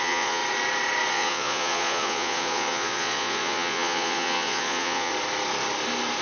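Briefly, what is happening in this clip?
Bench-mounted circular stone saw running steadily while cutting through stone tiles.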